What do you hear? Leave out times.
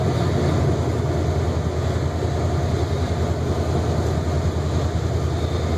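A few key clicks.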